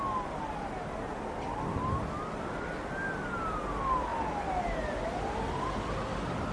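Emergency-vehicle siren wailing, its tone falling and rising slowly about every two seconds, over steady background noise.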